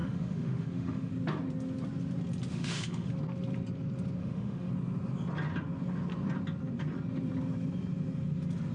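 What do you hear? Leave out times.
Excavator diesel engine running steadily under hydraulic load, heard from inside the cab, with repeated cracks and snaps of brush and saplings being broken and pushed by the bucket.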